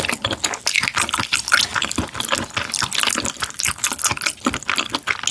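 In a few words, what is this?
food sauce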